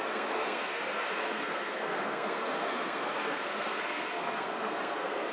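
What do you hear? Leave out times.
Steady rushing outdoor noise of wind and distant surf.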